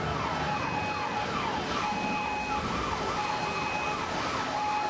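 Sirens wailing in repeated up-and-down glides, quick at first and slower later, with a steady alarm tone coming and going over a constant rushing noise: the emergency effects of a theme-park earthquake ride.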